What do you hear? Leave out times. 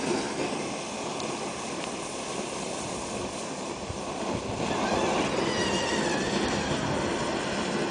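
A 36 V 10 Ah lithium battery pack burning in thermal runaway: a steady rushing noise of flame jetting from the pack.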